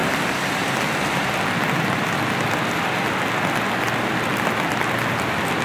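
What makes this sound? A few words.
rain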